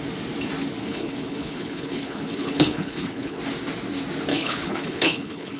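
A metal spatula scrapes and knocks against a large metal wok as chowmein noodles are tossed and mixed. There are two sharp clanks, about three seconds in and near the end, over a steady low hum.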